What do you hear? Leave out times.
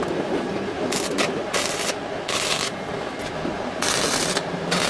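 Electric arc welding on a steel plate, crackling in a series of short bursts, like tack welds.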